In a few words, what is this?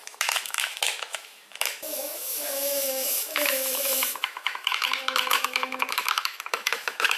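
spoon stirring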